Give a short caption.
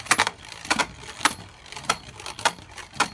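Two Beyblade Burst spinning tops clashing in a plastic stadium.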